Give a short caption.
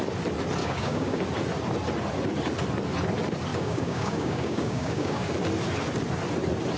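Snowstorm wind buffeting the microphone: a loud, steady rush, heaviest in the low range.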